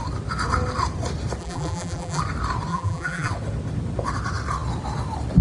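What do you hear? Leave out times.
Toothbrush scrubbing teeth: a faint, continuous scratchy brushing that wavers as the brush moves around the mouth.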